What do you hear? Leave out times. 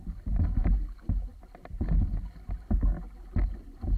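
Water rushing and slapping against the wooden hull of a wa'apa outrigger canoe under sail through choppy water.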